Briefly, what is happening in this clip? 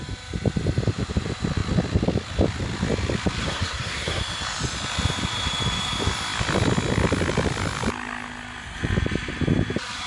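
Compass Chronos radio-controlled helicopter's rotor and motor whining.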